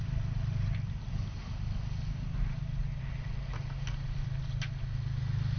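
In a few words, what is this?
boat engine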